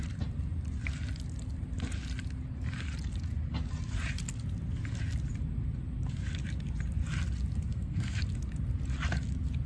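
A hand kneading and turning fish pieces in a wet masala marinade in a steel bowl: irregular squelches and scrapes against the metal, about one a second, over a steady low rumble.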